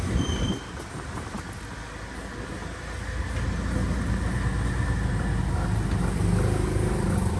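A tuk-tuk's engine running as it drives, heard from the passenger seat inside the cab. The engine note drops about half a second in and picks up again from about three seconds in.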